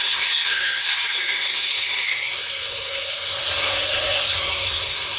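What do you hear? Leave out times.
An angle grinder's cutoff wheel cuts through a steel truck frame rail with a loud grinding hiss.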